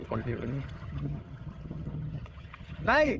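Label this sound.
voice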